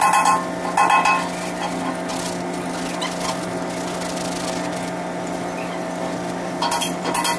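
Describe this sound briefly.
Metal parts and hand tools clinking and scraping in short bursts, several times, while an air compressor back plate is cleaned by hand, over a steady hum.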